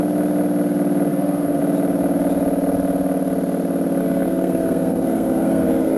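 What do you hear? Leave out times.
Federal Signal 500-DH-TT dual-tone rotating outdoor warning siren sounding steadily, a loud two-note chord whose pitch sags slightly lower over the half minute.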